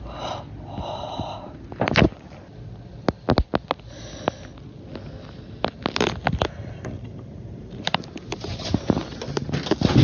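Scattered clicks and knocks from hands and a phone being handled while moving about a small room, with a couple of soft breathy sniffs early on. The loudest knock comes near the end.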